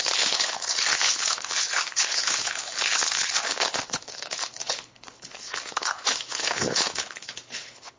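Foil trading-card pack wrapper being torn open and crinkled, with loud, dense crackling for about five seconds. Then quieter rustling as the cards are handled.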